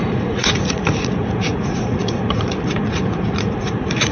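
Hands handling clear plastic coin sleeves and packaging: one sharp click about half a second in, then faint scattered ticks and rustles.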